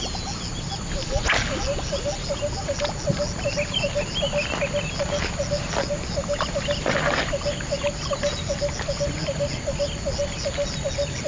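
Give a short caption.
Steady chorus of crickets and other insects.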